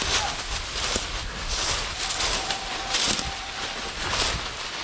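Footsteps crunching through deep dry leaf litter, a crunchy step about every half second to a second.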